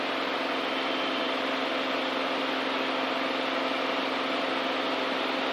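Steady drone of a Beechcraft A36 Bonanza's six-cylinder engine and propeller at climb power, heard inside the cockpit.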